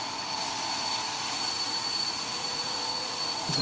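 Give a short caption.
Vacuum cleaner running with a steady high whine, sucking dirt and debris off carpet through its hose tool, with small crackles and ticks as bits go up the hose.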